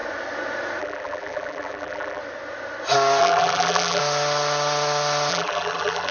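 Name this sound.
steam whistle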